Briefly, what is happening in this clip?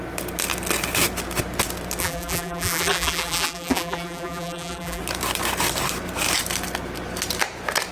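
A knife cracking through the hard candy shell of a whole candy apple and slicing the apple on a cutting board.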